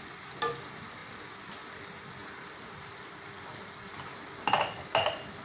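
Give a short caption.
Sardines in chilli-onion sauce bubbling and sizzling steadily in a nonstick wok.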